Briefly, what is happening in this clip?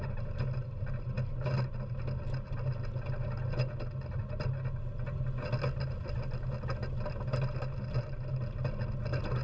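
ATV engine running steadily as the ATV drives over a rough dirt track, picked up by a camera mounted on its front magnetic sweeper bar, with frequent short clicks and rattles over the low engine drone.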